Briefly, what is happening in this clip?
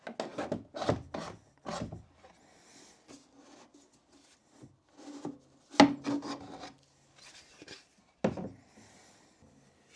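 Plastic dust-hose couplings being twisted, scraped and pulled off the inlet of a CamVac dust extractor. The sound is a series of knocks and rubbing scrapes.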